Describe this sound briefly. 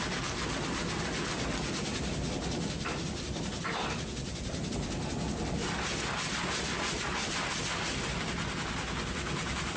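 Hands scrubbing a thick shampoo lather into hair and scalp, a steady wet rubbing and squishing. It gets louder in two stretches.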